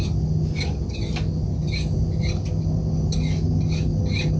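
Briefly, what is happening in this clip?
Birds chirping in short, irregular calls across the morning shoreline, over a steady low hum.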